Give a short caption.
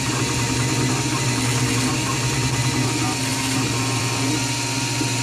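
Wanhao Duplicator 4 dual-extruder 3D printer running a print: a steady hum from its print-head cooling fans, with the stepper motors whining in tones that shift and switch on and off as the head moves.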